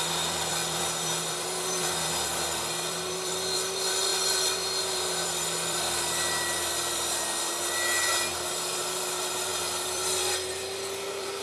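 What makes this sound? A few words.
circular saw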